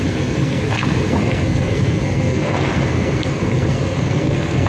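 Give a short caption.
Steady rush of moving water in a small pool, with a few short, separate splashes as a child slaps and splashes the water.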